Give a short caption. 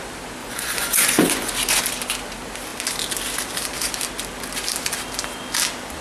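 Sneakers being handled and an insole pulled out of one.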